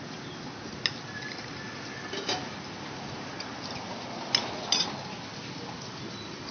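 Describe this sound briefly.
Metal spoon and fork clinking and scraping against a china plate of rice, about ten sharp clinks at irregular intervals over steady background noise.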